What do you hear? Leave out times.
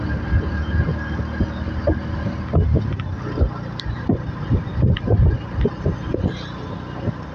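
A vehicle's engine running as it drives along, with irregular knocks and thumps over the road.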